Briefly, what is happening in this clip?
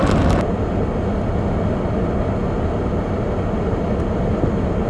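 Blizzard wind gusting hard across the microphone, with crackling buffeting.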